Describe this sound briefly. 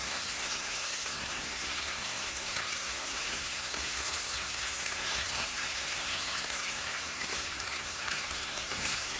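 Meat and potatoes frying in hot oil in a pan: a steady crackling sizzle, with a couple of sharper pops.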